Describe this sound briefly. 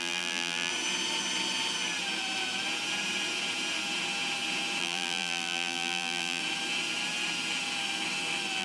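Corded electric drill running steadily, driving a core drill that bores out a valve guide hole in a cast-iron 454 big-block Chevy cylinder head to take a K-Line guide liner.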